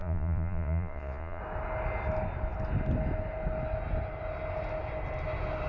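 Airbus A320neo jet engines on short final approach at low thrust: a steady whine over a low rumble as the airliner passes close overhead to land.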